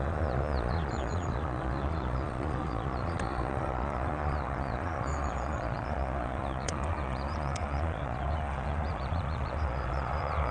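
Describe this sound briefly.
Twin-engine jet airliner landing.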